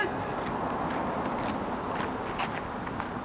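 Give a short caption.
Players' voices calling out across a baseball field over a steady background din.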